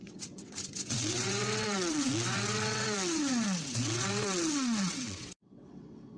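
Small electric spice grinder pulsed three times, its motor whining up in pitch and winding down each time, as it grinds whole roasted coriander seeds to a fine powder.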